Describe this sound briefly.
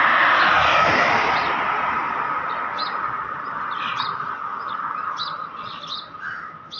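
Outdoor ambience: many short bird chirps.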